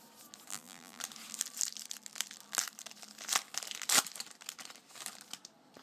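Foil wrapper of a Topps Magic football card pack being torn open and crinkled by hand: a run of sharp crackles and rips, loudest in the middle, dying away near the end.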